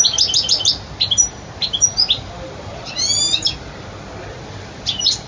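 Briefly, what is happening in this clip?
European goldfinch singing: bursts of fast, high twittering and trilling phrases with quick down-sweeping notes, broken by short pauses.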